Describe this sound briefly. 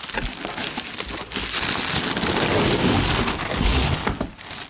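Plastic packaging bags crinkling and rustling while plastic-wrapped metal mesh cart tiers are slid out of a cardboard box, with the cardboard scraping and occasional sharp knocks.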